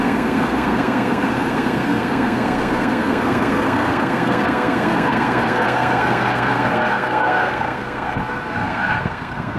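Eurocopter EC155 B1 twin-turbine helicopter flying overhead, a steady turbine and rotor noise that drops and wavers from about eight seconds in as it climbs away.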